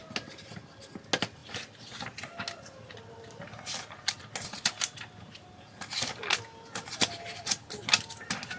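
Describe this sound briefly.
Paper pages of a plain Moleskine sketchbook being turned and handled by hand: faint, irregular rustles and flicks of paper.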